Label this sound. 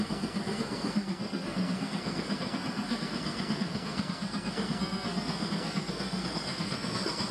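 steam locomotive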